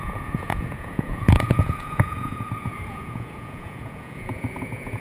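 Echoing din of an indoor amusement park with a faint steady high hum, broken by several sharp knocks and clunks from the ride car or the camera being handled. The loudest knock comes about one and a half seconds in.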